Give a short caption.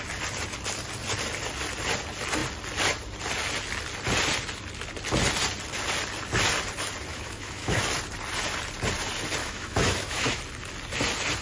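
Thin disposable plastic gloves crinkling and rustling as hands press and knead a sticky marshmallow and biscuit mixture in a dish, a continuous run of irregular crackles.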